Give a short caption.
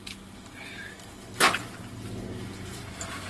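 Wooden pallet boards being tossed onto a loaded pickup bed.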